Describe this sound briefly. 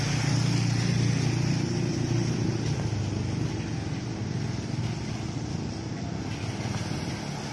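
A double-decker tour bus's diesel engine running as it turns slowly across a wet road.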